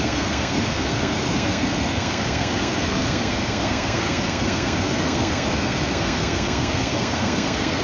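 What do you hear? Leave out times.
Water spilling over a small dam and rushing over the rocks of the stream below, a steady, unbroken rush.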